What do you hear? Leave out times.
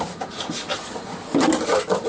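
Cardboard box being opened by hand: flaps scraping and rustling, with the crackle of a paper instruction sheet as it is pulled out.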